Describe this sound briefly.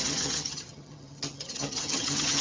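Old black sewing machine stitching fabric ruffles onto a burlap rug base.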